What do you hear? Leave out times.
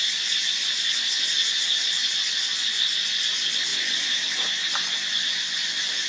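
Insects chirring in a steady, high-pitched chorus that holds unbroken throughout.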